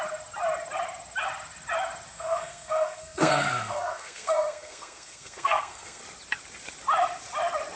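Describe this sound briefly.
A pack of beagles in full cry, many hounds baying at once on the line of their quarry during a chase.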